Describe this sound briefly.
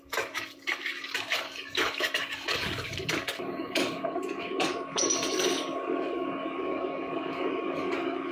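A metal fork clanking and scraping in a stainless steel pot of crablets, the crab shells clattering against each other and the pot in irregular knocks.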